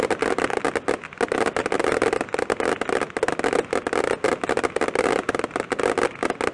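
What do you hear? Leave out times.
Forty-eight Pyroweb 'Bellis' F2 firework batteries firing at once: a loud, dense, unbroken barrage of shots and bursts, thinning only briefly a few times.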